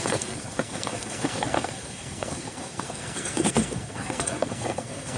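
Hunting gear being handled and packed by hand: rustling of bags and clothing with scattered clicks and knocks, the loudest a short cluster of knocks about three and a half seconds in.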